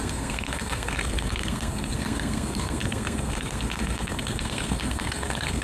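A crowd of cats eating food together: a dense, irregular patter of chewing and lip-smacking clicks.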